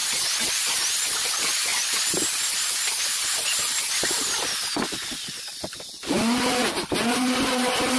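Electric orbital sander sanding a wooden speaker-box panel: a steady rasping hiss that fades about four and a half seconds in. A steady pitched hum follows for about two seconds and then cuts off sharply near the end.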